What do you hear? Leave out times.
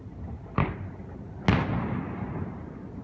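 Aerial fireworks shells bursting.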